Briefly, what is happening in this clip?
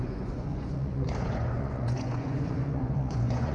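Ice skate blades scraping and carving on rink ice, with several sharp clicks of hockey sticks and pucks, over a steady low hum.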